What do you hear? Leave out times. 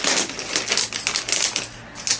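Clear plastic bag crinkling in spells as it is handled and opened, with one sharp click a little before the midpoint.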